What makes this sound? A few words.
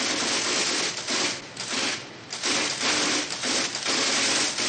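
noise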